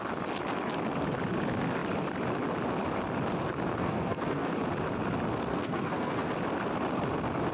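Steady wind rush buffeting the microphone of a motorcycle on the move, with vehicle noise blended in beneath it.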